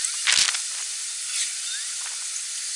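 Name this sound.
wind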